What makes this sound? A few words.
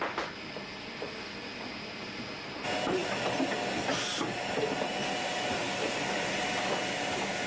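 factory machinery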